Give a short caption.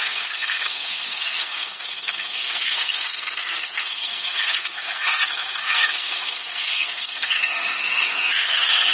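Compressed-air blow gun hissing as air is blown over a freshly washed cast-iron diesel engine block to dry it before it flash-rusts, with two brief breaks in the hiss.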